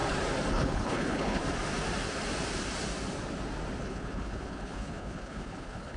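Sea waves breaking and washing, the rush swelling about a second in and easing off after about three seconds, with wind buffeting the microphone.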